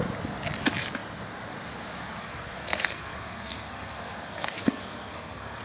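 A dog chewing and tearing at a raw deer carcass: irregular short clicks and cracks in a few clusters, near the start, around three seconds and again near five seconds, over a steady background noise.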